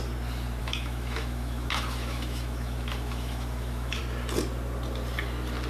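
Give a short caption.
A spoon scraping and clicking against a plastic cereal bowl a handful of times, between mouthfuls of chewed Frosted Flakes, over a steady low hum.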